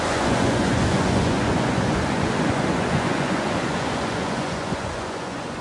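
Ocean surf: waves breaking and washing up the sand as a rushing hiss that starts suddenly and slowly fades.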